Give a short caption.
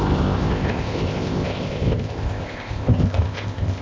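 A Toyota SUV overtakes the bicycle.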